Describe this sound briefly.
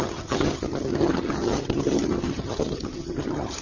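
A thin ear-cleaning stick scratching and rubbing on the grille of a Zoom H6 recorder's XY microphone capsule, right against the microphone: continuous crackling scratches full of tiny clicks, easing off briefly now and then between strokes.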